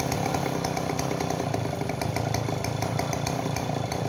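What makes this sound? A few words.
chainsaw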